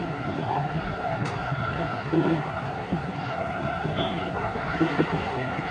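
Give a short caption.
JR East E233 series electric train running at speed, heard from behind the driver's cab: a steady rumble of wheels on rail under a constant running hum, with a few short louder knocks from the wheels over the track.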